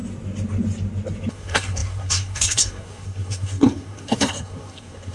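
Metal wire rack and perforated tray in a stainless steel cabinet being handled: scattered light clinks and scrapes, with one sharp clack a little before four seconds in, over a low steady hum.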